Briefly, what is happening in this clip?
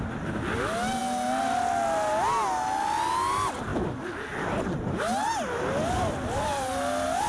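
5-inch FPV freestyle quadcopter's brushless motors and propellers whining, the pitch rising and falling constantly as the throttle is worked through the flight's moves, over a hiss of rushing air.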